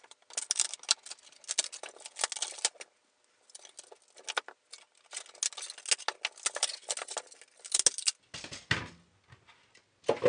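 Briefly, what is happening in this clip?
3D-printed PLA support material being pried and broken out of a printed shell with a screwdriver: irregular crackling, snapping and scraping of plastic in quick runs with short pauses.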